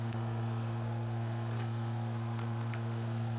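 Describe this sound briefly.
A loudspeaker drives a Kundt's tube with a steady low sine tone at a resonant frequency of the tube, which sets up the standing wave that throws the powder into ridges.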